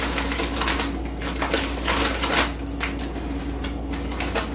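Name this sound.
plastic wrapper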